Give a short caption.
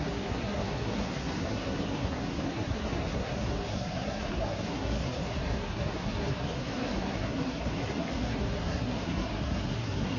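Krimml Waterfalls rushing up close: a loud, steady roar of white water tumbling over rocks.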